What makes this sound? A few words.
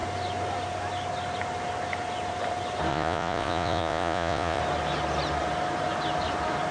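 bird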